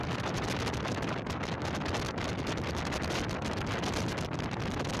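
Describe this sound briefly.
Steady wind rushing over the microphone at the bow of a speedboat under way, with the boat's running noise beneath.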